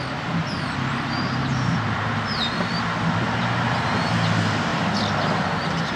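A steady low engine hum under a broad rush of noise, with small birds chirping briefly several times.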